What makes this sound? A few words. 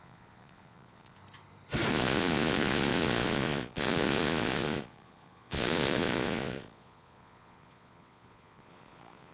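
balloon burner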